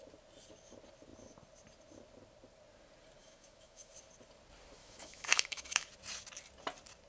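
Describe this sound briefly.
Irregular light clicks, taps and scraping of small hand tools and stiff wire being handled against a wooden lure body on a workbench.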